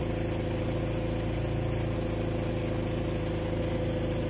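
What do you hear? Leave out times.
Toyota 5K four-cylinder petrol forklift engine idling steadily.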